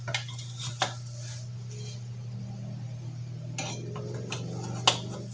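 A few light metal clicks and taps as the center draft oil lamp's burner parts, the gallery and flame spreader, are fitted back onto the burner, over a steady low hum.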